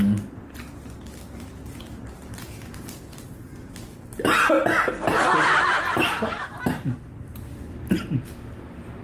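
A person coughing and sputtering for about two seconds after inhaling the fine powder of mikmik candy, with one more short cough a little later. A brief hummed "mm" comes at the very start.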